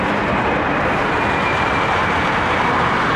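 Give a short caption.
Airbus A380 jet engines running loud and steady as the airliner passes, with a faint whine that slowly bends in pitch.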